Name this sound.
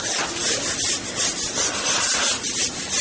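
pencil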